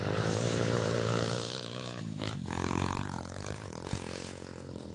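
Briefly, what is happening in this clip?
Dirt bike engines running on a motocross track, revving up and easing off so the pitch rises and falls repeatedly.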